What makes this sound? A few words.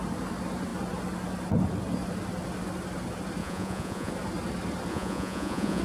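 engine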